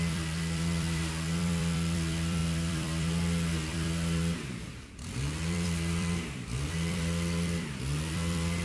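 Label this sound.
chainsaw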